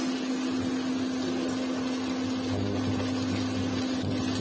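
Induction cooktop running with a steady electrical hum while a pan of vegetables cooks on it.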